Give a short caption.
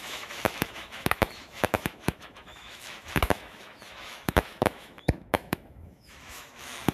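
Two Clickbait Brand Oktoberfest firework cakes firing at once: a fast, irregular run of sharp bangs from launching shots and bursting breaks over a steady whistling hiss.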